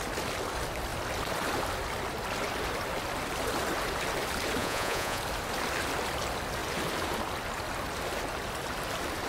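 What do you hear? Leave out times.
Small, gentle waves lapping on a sandy shore.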